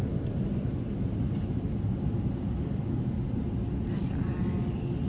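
Steady low rumble of airliner cabin noise, the engine and air noise of a passenger jet heard from inside the cabin.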